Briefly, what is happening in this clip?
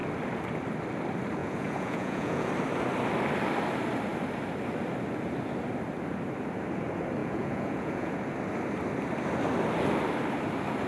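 Ocean surf washing up the beach in a steady rush, swelling a few times as waves break and wash in.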